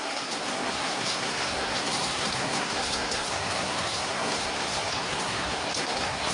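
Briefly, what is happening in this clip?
Steady rain falling.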